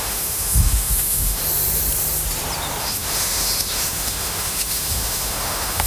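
Open-air background noise with a few low, muffled thumps about half a second in and faint, short, high chirps of small birds in the middle.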